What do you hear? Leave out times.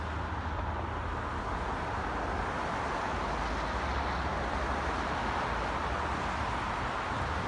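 Road traffic on a multi-lane city street: a steady hum of engines and tyres.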